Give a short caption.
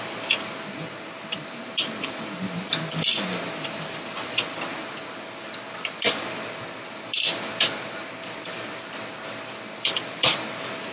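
Irregular small clicks and taps of a precision screwdriver and tiny screws as the screws are taken out of a MacBook's display bezel frame, a few clicks louder than the rest, over a faint steady hum.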